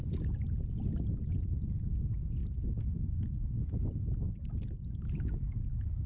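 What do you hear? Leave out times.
Water lapping and splashing against a kayak's side, with small splashes from a large redfish held by the tail at the surface, over a steady low rumble.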